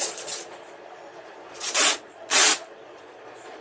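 A black strap being handled: light rustling at the start, then two short, loud rasping pulls about two seconds in.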